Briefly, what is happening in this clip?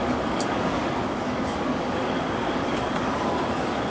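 Steady engine and tyre noise heard inside a moving vehicle's cabin, with a few light clinks from something rattling.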